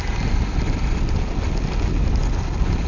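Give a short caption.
Traxxas X-Maxx RC monster truck's brushless electric motor whining, rising and falling in pitch with the throttle, over tyres running on gravel.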